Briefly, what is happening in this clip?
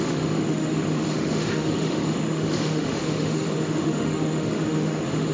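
Farm tractor's diesel engine idling at close range, a steady low hum.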